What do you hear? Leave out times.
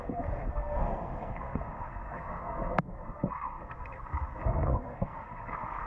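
Muffled underwater sound from a camera below the surface: a steady wash of water with scattered sharp clicks and pops.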